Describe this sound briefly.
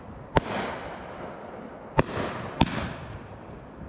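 A 16-shot, 500-gram consumer firework cake firing, each shot bursting into two breaks.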